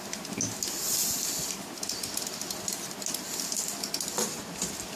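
Light clicks and scrapes of a hard-plastic action figure being handled and picked at with a snap-off utility knife, with a brief scrape a little after a second in and a sharper click about four and a half seconds in.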